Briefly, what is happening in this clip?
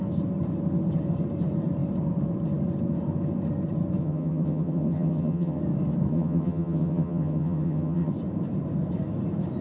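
Car driving at steady speed on an asphalt country road, heard from inside the cabin: a constant low rumble of engine and tyre noise.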